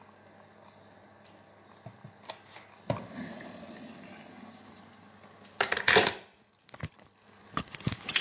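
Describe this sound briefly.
Electric kettle just off the boil.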